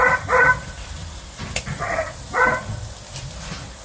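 A dog barking: two quick barks, then two more about two seconds later, with a single sharp click between the pairs.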